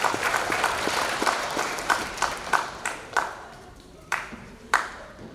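Audience applause dying away, thinning to a few last scattered claps near the end.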